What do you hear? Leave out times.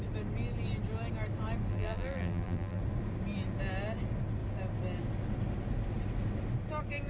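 Steady low drone of a semi-truck's engine and road noise inside the cab, with a voice talking on and off over it.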